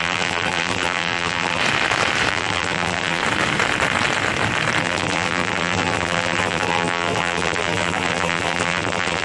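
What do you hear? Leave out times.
Steady hiss of wet road and light rain.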